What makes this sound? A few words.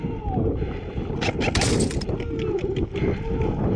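airsoft gun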